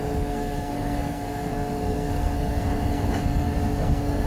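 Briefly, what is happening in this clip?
Mobile fruit press running: a steady machine hum with several held tones over a low rumble, while pressed apple pomace is discharged from the press.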